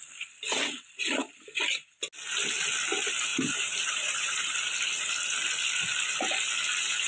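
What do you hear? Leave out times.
Tomato wedges frying in hot oil in an aluminium wok.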